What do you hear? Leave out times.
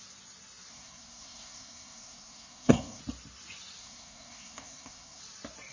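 Metal spoon stirring in a glass measuring cup of onion soup mix, clinking lightly against the glass many times.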